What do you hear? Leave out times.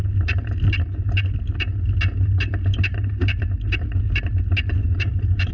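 Pedal go-kart rolling over tarmac: a steady, loud low rumble from the wheels and frame, with quick clicking and rattling throughout.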